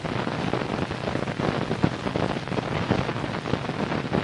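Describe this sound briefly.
Steady hiss with faint scattered crackles, the surface noise of an old film soundtrack, with no machinery or voice standing out.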